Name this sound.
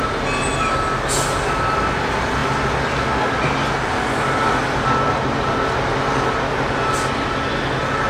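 reversing alarm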